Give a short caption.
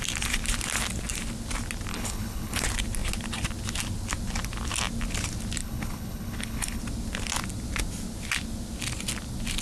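Aluminium foil crinkling and crackling as it is folded and pinched around fingertips over cotton pads for gel polish removal.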